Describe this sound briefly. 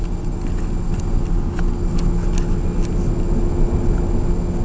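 Steady low rumble of engine and road noise inside a moving city bus.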